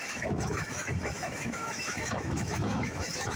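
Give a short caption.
Passenger train running along the track, heard from an open coach window: a steady rumble of the wheels on the rails, with uneven surges of wind noise.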